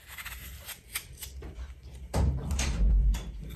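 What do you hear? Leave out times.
Kitchen knife slicing a raw potato held in the hand: repeated short, crisp cuts, with the thin slices dropping into a plastic bowl.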